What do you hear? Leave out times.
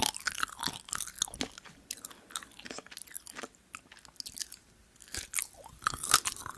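Close-miked chewing of dried fig: sticky, squishy mouth sounds dotted with small crunches of the fig's seeds.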